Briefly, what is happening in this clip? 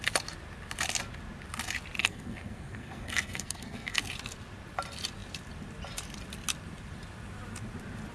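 Small knife slicing green chillies held in the hand.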